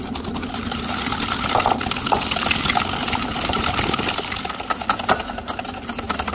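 Wire turbo whisk beating egg yolks with sugar, evaporated milk and vanilla in a glass bowl: a rapid, steady clicking of the whisk against the glass with a wet swishing of the mixture, and a few louder clicks between one and two seconds in.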